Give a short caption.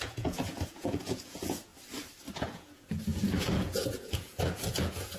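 Cardboard boxes and packaging being handled and moved about.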